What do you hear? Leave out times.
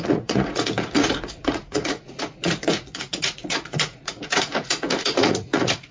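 Foamy, bubbly slime being stirred and pressed with a metal ladle: a dense run of sticky wet clicks and pops.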